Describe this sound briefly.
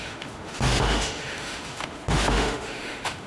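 A 16 lb sledgehammer repeatedly striking a big rubber tractor tire.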